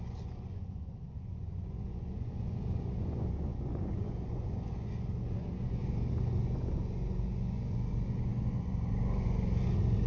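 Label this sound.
motorcycle engine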